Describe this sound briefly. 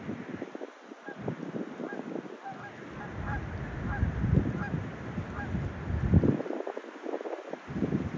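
Canada geese honking, a run of short honks, over the irregular splashing of mute swans running across the water to take off.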